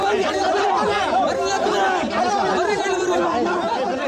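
A protesting crowd of men talking at once, many voices overlapping into a steady chatter.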